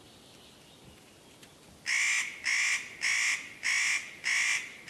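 Spotted nutcracker giving a series of harsh screeching calls: six in a row about half a second apart, starting about one and a half seconds in.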